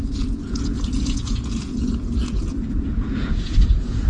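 Water pouring from a plastic watering can's spout into a potted rosemary, a soft steady trickle and splash onto the soil, with a light knock near the end.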